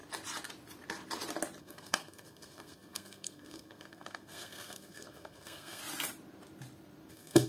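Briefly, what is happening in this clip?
Handling noises from unboxing a small cardboard box.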